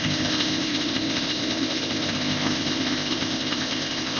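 Industrial lockstitch sewing machine running steadily at speed, a continuous hum with fast stitching, sewing net fabric through a P952 gathering foot that ruffles it as it feeds.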